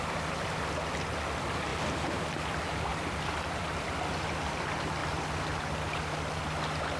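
River water rushing steadily past the bank, an even constant noise, over a faint low hum.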